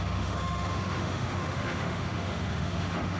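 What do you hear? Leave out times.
Heavy diesel construction machinery running steadily.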